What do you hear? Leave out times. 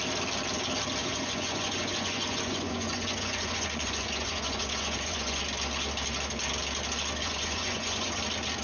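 Studebaker coupe land-speed racer's engine idling steadily with a low, even tone.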